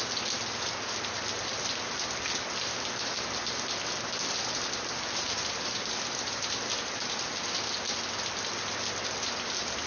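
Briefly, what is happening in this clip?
Steady water sound, a dense fine crackling patter like rain or shallow water running over gravel, with a couple of slightly louder pops.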